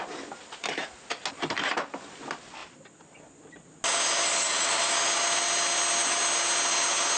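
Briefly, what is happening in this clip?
DeWalt jobsite table saw running and cutting pine blocks in two steady stretches, with a steady motor whine.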